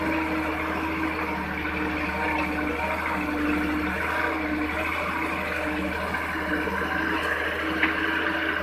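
Kato HD450SE crawler excavator's diesel engine running steadily under load as the bucket digs into soil, with a wavering tone over a constant low hum. A couple of short knocks near the end.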